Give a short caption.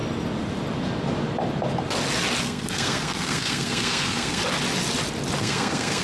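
Restaurant kitchen sounds: a few sharp clinks of dishes or utensils over a steady background hum.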